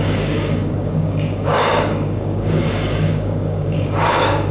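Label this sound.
breathing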